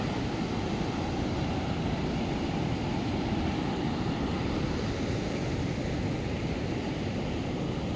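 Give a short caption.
A swollen river rushing and churning over rocks in a steady, continuous wash of water noise.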